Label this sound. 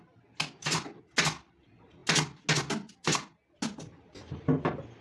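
knocking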